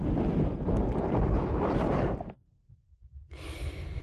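Loud, dense rumbling destruction noise that cuts off suddenly about two and a half seconds in. After a brief near-silence, a single breath is heard lasting about a second.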